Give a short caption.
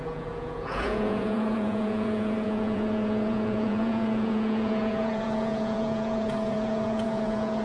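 Tractor engine running steadily while it warms up after a start.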